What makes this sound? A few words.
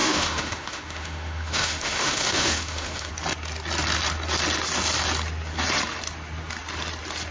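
plastic bag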